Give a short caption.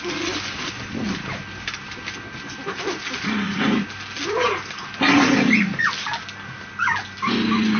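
Three-week-old poodle puppies whining and squeaking as they play.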